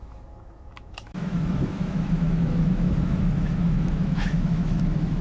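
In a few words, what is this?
ferry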